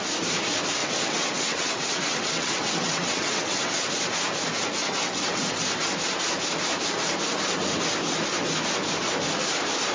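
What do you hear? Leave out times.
Hand block sanding of body filler: rapid back-and-forth rasping strokes of sandpaper on a sanding block, feathering the filler's edges.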